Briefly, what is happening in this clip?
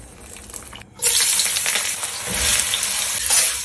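Diced meat and onion sizzling as they are stir-fried in a wok, with a spatula stirring against the pan.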